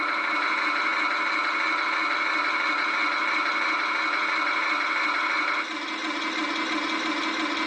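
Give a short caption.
Simulated tank engine idling, played through the onboard speaker of a Tamiya Tiger I RC model tank's sound unit: a steady, evenly pulsing engine sound with no deep bass.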